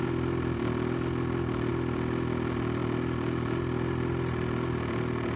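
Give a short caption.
A 2022 Ski-Doo Summit Edge 850 snowmobile's Rotax 850 E-TEC two-stroke twin idles steadily just after starting.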